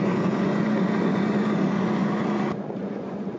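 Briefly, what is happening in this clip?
Small outboard motor running at a steady speed.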